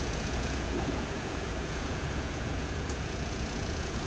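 Steady noise inside a vehicle cab in heavy rain: the engine runs with a low rumble under an even hiss of rain on the roof and windscreen.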